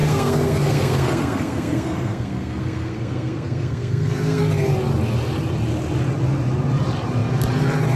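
Several race car engines running on a dirt oval, the sound swelling and fading as the cars come past. It is loudest at the start and again in the second half, with a lull about two and a half seconds in.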